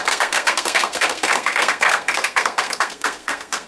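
A small group of people clapping by hand, a few seconds of applause that stops near the end.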